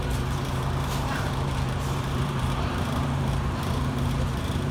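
Scania double-decker bus heard from inside the passenger saloon while under way: a steady engine drone with a constant hum and road noise, the engine note not rising or falling.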